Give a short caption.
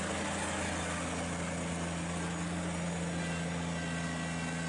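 Kubota BX25D sub-compact tractor's three-cylinder diesel engine running steadily as the loader backhoe drives across gravel.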